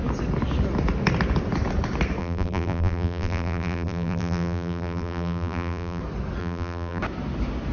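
Railway station platform ambience: a steady low rumble with indistinct voices in the background and scattered sharp clicks and taps throughout.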